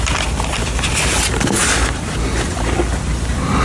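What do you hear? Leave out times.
Zipper of a small black zippered glasses case being worked open by hand.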